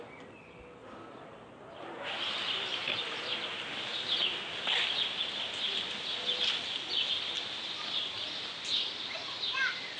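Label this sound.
bird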